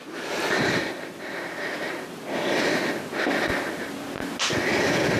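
A woman breathing hard in and out during a dumbbell lunge-and-curl exercise, with a breath about every second and a half. Two short knocks sound in the second half.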